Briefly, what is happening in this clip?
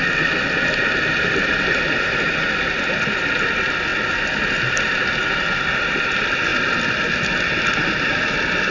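Underwater ambient noise.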